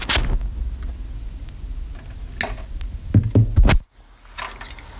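Handling noise with a few sharp knocks as a CRT neck socket board is set down and moved on a wooden table. The loudest cluster of knocks comes a little after three seconds in, over a low rumble, and the sound drops away abruptly about four seconds in.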